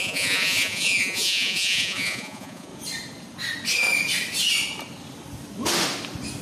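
Baby macaques squealing while play-fighting: a quick run of short, high-pitched cries that fall in pitch, a few more after a short lull, then one sudden louder sound about five and a half seconds in.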